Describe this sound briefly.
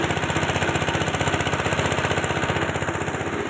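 A multipurpose chopper-grinder driven by a single-cylinder 8.5 hp diesel engine running steadily under load, a continuous loud mechanical clatter and hum.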